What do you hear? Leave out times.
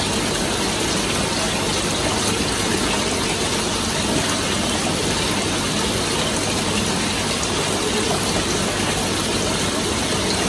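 Water from a pond filter return splashing steadily into the pond, driven by a small 25 W pond pump, with a low steady hum underneath.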